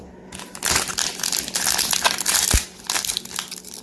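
Foil wrapper of a baseball card pack crinkling as it is handled and torn open, starting under a second in and running in quick rustling bursts, with a brief thump a little after halfway.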